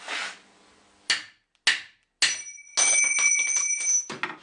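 Steel hand tools knocking and clinking together in a workbench drawer as one is picked out: a few sharp knocks, then a high metallic ringing for just over a second that stops suddenly.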